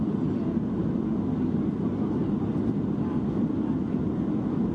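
Steady cabin noise of a Boeing 737-700 on approach: a loud, even, low rumble of its CFM56-7B engines and rushing air, heard from a window seat over the wing.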